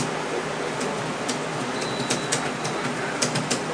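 About ten light, sharp clicks at irregular spacing over a steady low hiss, with one brief thin high tone about halfway through.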